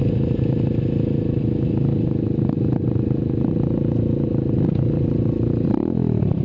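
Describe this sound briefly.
125cc pit bike's single-cylinder engine running close up under the rider, its pitch rising and falling with the throttle.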